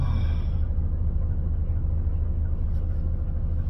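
Steady low rumble of a coach bus's engine and running gear, heard from inside the passenger cabin.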